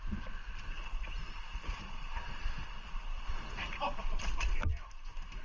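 Water lapping against a small boat's hull, with a steady low wind rumble on the microphone. About four and a half seconds in come a few sharp knocks on the boat, the loudest a single hard click.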